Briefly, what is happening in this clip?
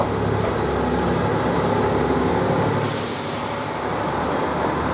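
JR Shikoku 2700-series diesel railcar pulling away, its diesel engine revving up and running loudly under load as the train accelerates.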